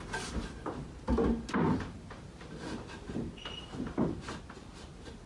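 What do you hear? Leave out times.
Scattered knocks and clunks of wooden stand boards being handled and bumped together.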